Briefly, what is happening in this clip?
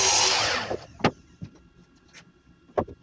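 Festool Kapex sliding mitre saw cutting wooden battens to length.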